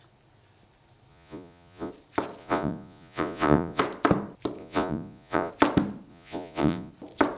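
Kitchen knife slicing through a salmon-topped sushi roll and knocking on the cutting board: a quick run of short cutting strokes, about three a second, starting about one and a half seconds in.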